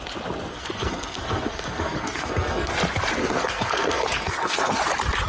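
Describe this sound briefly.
A dog bounding through shallow lake water, its feet splashing in a quick, irregular rhythm that gets louder as it comes close.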